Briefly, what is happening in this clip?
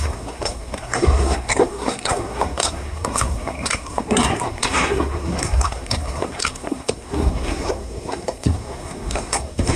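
Close-miked, wet chewing and lip smacking of pork curry and rice, a steady run of irregular sticky clicks.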